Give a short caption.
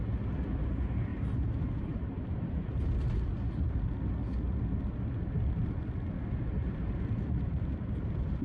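Truck engine and road noise heard from inside the cab while driving, a steady low drone whose pitch shifts a few times.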